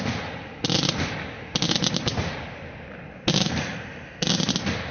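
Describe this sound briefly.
Daytime fireworks: aerial shells bursting overhead with sharp bangs.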